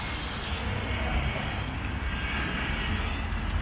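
Steady low rumble with an even hiss of outdoor background noise, with no distinct events.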